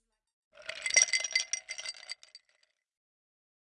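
Glass clinking: a quick run of bright clinks with ringing tones, starting just under a second in and lasting about two seconds.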